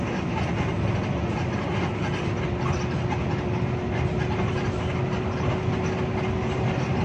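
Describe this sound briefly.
Steady drone of a Hino RK8 R260 coach's diesel engine and tyres, heard from inside the cab while cruising at highway speed.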